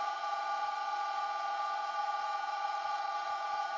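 Electric motor running at a constant high speed, giving a steady high-pitched whine.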